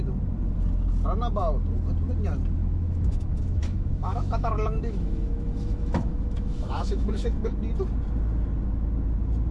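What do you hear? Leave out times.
Diesel engine and road noise inside the cab of a moving Renault van.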